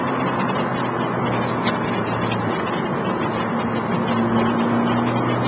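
Fiat Grande Punto's 1.4 StarJet four-cylinder petrol engine pulling at speed, heard from inside the cabin over wind and tyre noise. The engine note holds steady, changes about three seconds in, then slowly rises in pitch.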